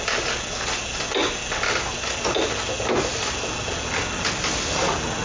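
Controls of a small portable cassette recorder clicking as they are pressed and worked, about eight sharp mechanical clicks at irregular spacing, two of them louder than the rest. The recorder refuses to go into record.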